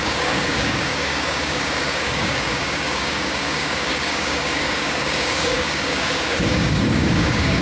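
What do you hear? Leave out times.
Steady fan-like hum of room ventilation and equipment.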